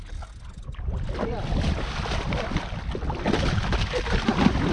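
Water splashing against the side of an open fishing boat as a tuna is gaffed and hauled up out of the sea, with wind on the microphone.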